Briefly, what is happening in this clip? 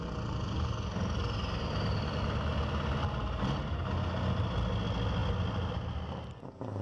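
Scania V8 truck engines running loudly at close range and being revved repeatedly, the exhaust note pulsing and swelling.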